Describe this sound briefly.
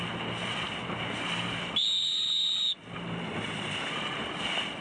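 Wind buffeting the microphone over water splashing around a small boat under way.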